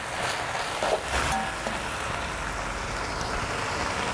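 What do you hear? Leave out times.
Water spinach stir-frying in a large metal wok: a steady sizzle.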